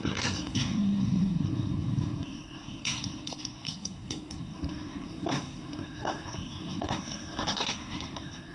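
Small glass jars with plastic screw caps being handled and set into a clear plastic organizer box: irregular clicks, taps and clinks of glass and plastic. A brief low hum sounds about half a second in.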